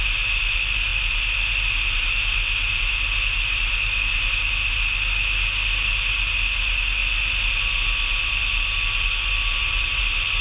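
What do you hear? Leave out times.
The F-100 Super Sabre's J57 turbojet running steadily, a loud unchanging high whine over a low rumble.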